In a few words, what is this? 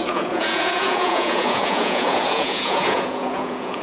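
bus air hiss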